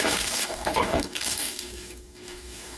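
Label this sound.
plastic wrap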